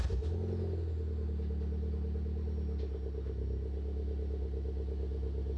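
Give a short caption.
Mitsubishi Lancer's four-cylinder engine starting: a short burst as it cranks and catches.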